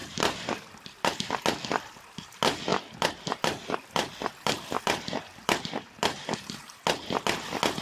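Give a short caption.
Aerial fireworks going off: first a dense crackling and hissing broken by bangs.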